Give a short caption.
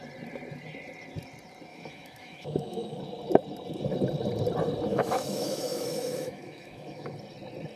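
Underwater sound heard through a camera housing.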